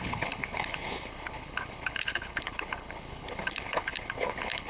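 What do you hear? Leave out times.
Mountain bike rolling down a rough dirt singletrack: steady tyre and trail rumble with frequent irregular clicks and rattles as the bike runs over stones and roots.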